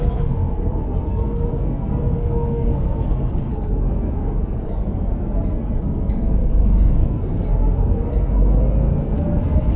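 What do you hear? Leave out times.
Volvo B7L bus's rear-mounted six-cylinder diesel and driveline heard from inside the saloon while under way.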